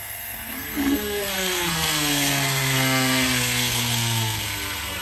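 HOTO cordless rotary tool drilling into pine with a small bit, its motor running with a tone that sinks steadily in pitch as the bit loads up in the wood, then fades near the end.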